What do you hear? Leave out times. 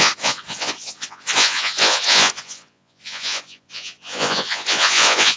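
A trading card box being opened by hand and its packs' wrappers torn and crinkled, in irregular bursts of rustling and tearing with brief pauses.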